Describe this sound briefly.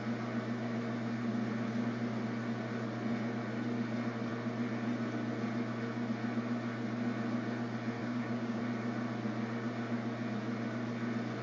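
Metal lathe running with a steady motor-and-gear hum, its chuck spinning a quarter-inch steel rod while a cutting tool takes a relief cut in it.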